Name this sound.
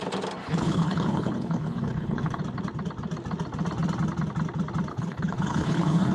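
diesel engine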